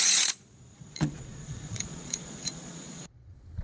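Cordless power driver with a socket running in one short burst of about half a second, spinning two nuts tight against each other on a long bolt. A few light metal clicks follow.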